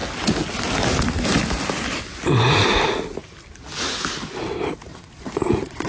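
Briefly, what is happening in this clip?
Rustling, crackling and crunching of forest-floor litter and mushrooms being pulled and handled by hand during bolete picking.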